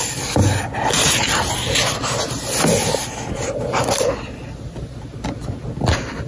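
Pages of a hardback book being turned and handled: faint paper rustling with a few light taps and flicks.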